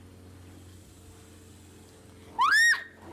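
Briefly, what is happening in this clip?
A steady low hum.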